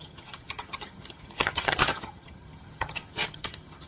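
Tarot cards being shuffled in the hands: faint clicking and flicking of the deck in two short flurries, about one and a half seconds in and again around three seconds in.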